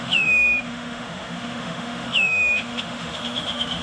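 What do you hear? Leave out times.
Red-winged blackbird calling.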